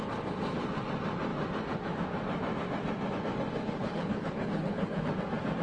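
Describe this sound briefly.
Württemberg Hz rack tank steam locomotive 97 501 working as it hauls a passenger train past, with the chuffing of its exhaust and the clatter of carriage wheels over the rail joints.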